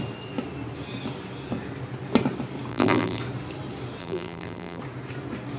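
Wet, sticky mixing as a hand kneads whole anchovies into a thick chilli and ginger-garlic marinade in a stainless steel bowl, with a couple of sharper wet smacks about two and a half seconds in, over a steady low hum.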